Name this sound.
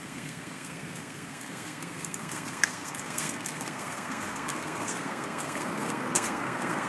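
rustling leaves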